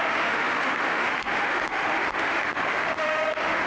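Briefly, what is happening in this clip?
A large audience applauding in a long, steady standing ovation.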